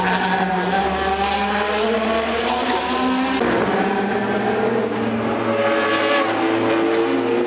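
Endurance-racing prototype cars running past at speed, their engines rising and falling in pitch as they go by. The engine sound changes abruptly about three and a half seconds in.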